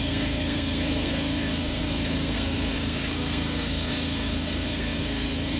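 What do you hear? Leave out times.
Paint spray gun hissing steadily, with a steady low hum underneath.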